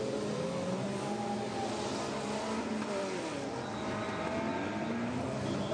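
Engines of several small hatchback race cars running hard at the same time on a dirt track, their revs rising and falling and overlapping, over a hiss of tyre and gravel noise.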